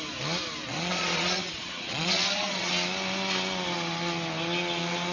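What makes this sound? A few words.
chainsaw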